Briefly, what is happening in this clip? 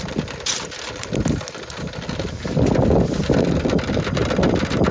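Broth at a rolling boil in a foil pan on a portable gas cassette stove, mixed with wind buffeting the microphone.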